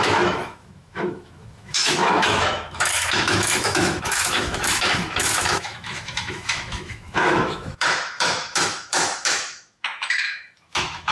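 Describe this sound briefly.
Hand-tool work on the 1956 Chevrolet's steel front-suspension parts: bursts of rapid, sharp metal strikes and clanks, broken by short pauses.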